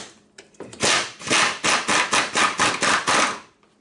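Air impact wrench hammering in a run of short bursts, about four a second, as it spins off a 12 mm strut-mount nut on top of the strut tower. It stops about three and a half seconds in.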